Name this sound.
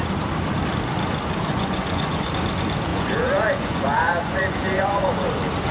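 tractor engine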